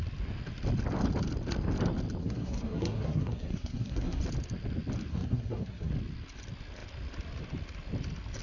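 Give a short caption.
Mountain bike ridden over a rough dirt trail: knobby tyres rumbling over dirt and rocks, with sharp knocks and rattles from the bike over bumps and wind buffeting the microphone.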